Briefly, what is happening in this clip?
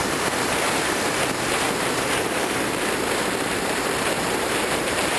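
Suzuki DR650 motorcycle riding on a dirt road: a steady wind rush on the microphone over the engine, with no breaks or distinct events.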